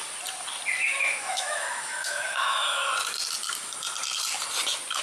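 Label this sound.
fruit crunching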